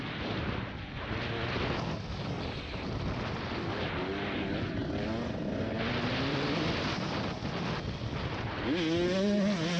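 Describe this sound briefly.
KTM 150 SX two-stroke motocross engine ridden hard, revving up through the gears in repeated rising climbs and holding high revs on the straights.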